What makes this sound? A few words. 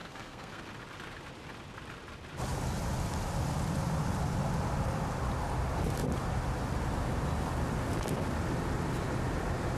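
rain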